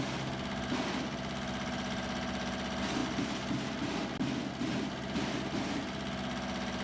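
Washout water gushing and splashing out of a washout plug hole in a steam locomotive boiler barrel, over an engine running steadily.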